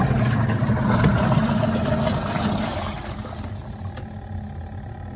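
Compact twin-tub washing machine's wash motor running on its soft wash setting, the pulsator churning the water with a low hum; about three seconds in it drops to a quieter hum.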